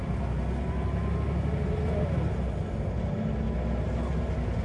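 Scania N94UB Omnicity bus under way, heard from inside the saloon: its Scania DC9 9.0-litre diesel and ZF Ecomat 5-speed automatic driveline make a steady, loud engine drone, with faint whining tones that drift slightly in pitch.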